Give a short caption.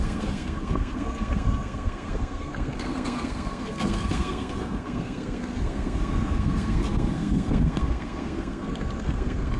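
Wind buffeting a handlebar-mounted camera over the rumble and rattle of an electric mountain bike rolling along a rocky dirt singletrack, with occasional knocks from bumps and a faint steady high whine underneath.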